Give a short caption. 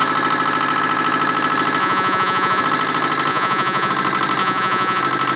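Yanmar compact tractor's diesel engine running with a steady chugging beat, growing louder as the tractor drives up close.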